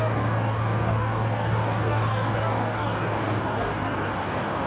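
American Champion Xtreme Decathlon's four-cylinder Lycoming engine and propeller running at low taxi power, heard from a distance as a steady low drone that eases slightly about three and a half seconds in.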